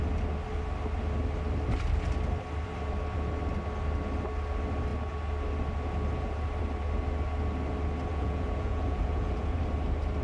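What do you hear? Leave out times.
Steady road and engine noise inside a moving car's cabin at highway speed: a low rumble with a thin steady whine.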